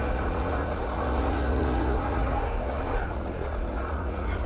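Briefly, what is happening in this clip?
Honda CT125 Trail's 125 cc single-cylinder four-stroke engine running under load on a climb, its note rising and falling with the throttle.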